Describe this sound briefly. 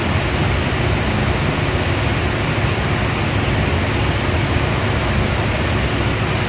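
Steady hiss of background noise with a faint low hum: room tone.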